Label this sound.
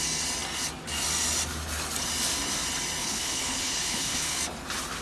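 bill acceptor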